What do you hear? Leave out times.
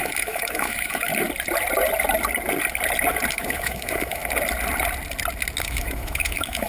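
Muffled rushing and gurgling of water heard underwater, with scattered small clicks and bubbles.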